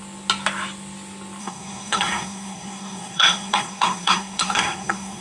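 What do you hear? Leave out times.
Metal spoon stirring a thick paste in a bowl.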